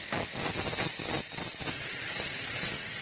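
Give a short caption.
Angle grinder grinding the edge of a steel motorcycle brake disc: a steady high motor whine over a hissing, scraping grind.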